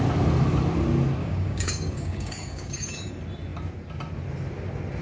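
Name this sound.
spanner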